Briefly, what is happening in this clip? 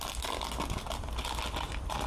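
Foil wrapper of a Topps Chrome baseball card pack crinkling as it is torn and peeled open by hand, a dense run of small crackles.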